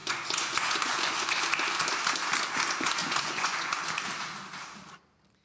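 Congregation applauding with many hands clapping, dying away about four and a half seconds in.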